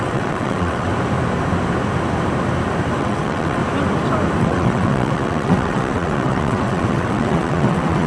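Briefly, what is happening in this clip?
Steady road and tyre noise heard inside a moving car's cabin.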